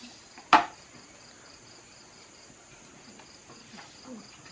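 A single sharp whack about a second in, from bamboo shoots being pounded flat with a knife. Then a cricket chirps steadily in quick, even pulses.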